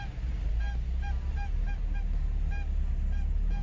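A quick, irregular run of short, high honks, about two to three a second, over the steady low rumble of the truck's idling engine in stop-and-go traffic.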